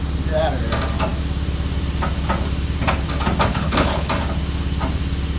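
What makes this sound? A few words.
metal frame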